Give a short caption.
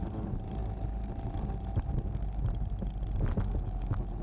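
ATV engine running at a steady pitch while riding.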